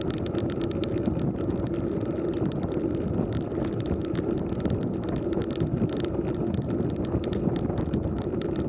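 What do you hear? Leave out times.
Steady road noise of a road bike riding up a rough country road, heard through a camera mounted on the bike: tyres rolling on the worn asphalt and wind on the microphone, with a constant hum and a light rattle from the mount.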